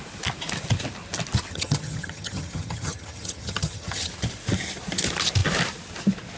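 German Shepherd puppies scrabbling over and chewing newspaper: irregular paper rustling and crinkling with small clicks and knocks.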